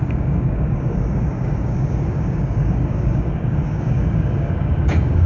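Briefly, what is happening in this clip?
JR West 225-series electric train running between stations, heard from inside the car: a steady low rumble of wheels and running gear.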